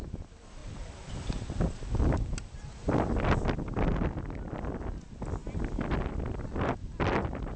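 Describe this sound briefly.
Wind buffeting the camera microphone.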